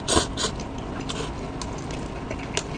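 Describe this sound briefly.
A person eating instant cup noodles.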